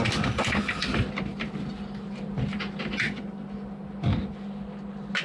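Cable ties being fastened around a bilge pump cable and hose: a run of ratcheting clicks and rustling handling noise, with one sharp snap about three seconds in, over a faint steady hum.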